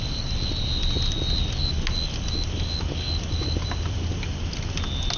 Soundscapes > Nature
Fire Outside Near Lake, NSW, Australia
Lake, Fire, Outside, Near